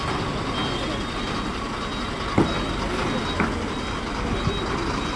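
Heavy truck tractor's diesel engine running steadily, with two sharp knocks about a second apart near the middle.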